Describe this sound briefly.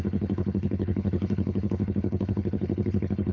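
Yamaha MT-25's parallel-twin engine idling through an F2Racing aftermarket exhaust, with a steady, even pulsing beat.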